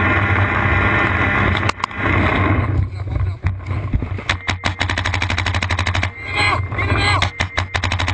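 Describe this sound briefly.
Paintball markers firing in rapid strings of shots, with short pauses between the strings.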